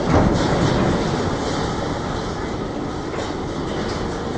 Hermankova ulica, Maribor, Slovenia - fence with vines and wind 2
this stretch, connected perpendicularly to the previous, had no vines directly attached, allowing the wind sounds to be clearer, and the adding the 'reverb' of distance to the percussive sounds coming through from the other stretch. both recordings made with contact mics.